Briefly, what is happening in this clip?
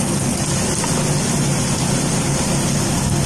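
Onion-tomato masala frying in a wok with a steady, even sizzle as ground coriander is sprinkled on top.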